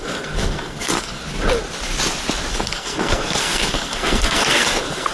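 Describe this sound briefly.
Footsteps crunching and swishing quickly through dry leaf litter and brush, with irregular rustles and knocks as the walker pushes through the undergrowth behind a tracking dog on a long lead.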